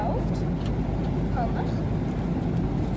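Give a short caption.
Airliner cabin noise: a steady, loud low rumble throughout, with a few brief snatches of voice over it.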